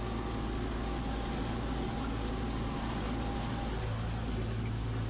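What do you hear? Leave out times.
Tractor engine running steadily under load, driving a stalk mulcher that is shredding sunflower stalks; a faint steady whine sits above the drone.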